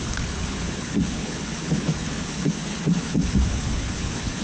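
Soft, low, irregular thumps, about half a dozen, with one sharp click near the start: a just-caught bass being handled and unhooked on a plastic kayak. A low rumble runs underneath.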